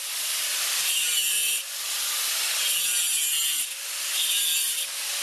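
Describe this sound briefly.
Angle grinder with a cut-off disc cutting the sheet steel of an ammo can. The motor's whine and the hiss of the cut run steadily.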